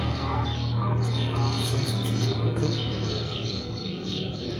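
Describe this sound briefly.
Birds chirping repeatedly in short falling notes, over a steady low hum that fades.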